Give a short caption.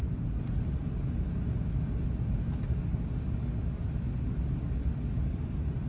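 Airbus A380 landing, heard from inside the cabin.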